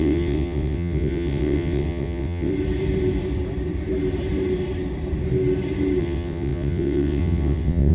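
Sydney Trains Waratah B-set electric train running past along the platform, a steady rumble with a constant hum. The sound falls away at the very end as the last car passes.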